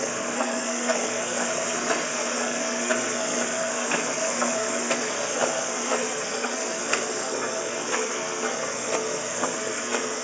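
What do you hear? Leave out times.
1969 Wards by Norge Touch n' Wash washing machine's electric motor, V-belt and transmission running during the wash cycle: a steady mechanical whir with a few held hum tones and light rapid clicking.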